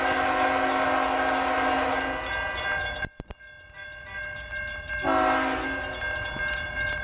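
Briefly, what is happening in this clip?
Freight train's lead GE diesel locomotive sounding its air horn for a grade crossing.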